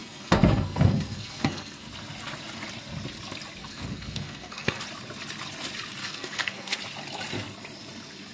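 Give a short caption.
Water trickling and splashing.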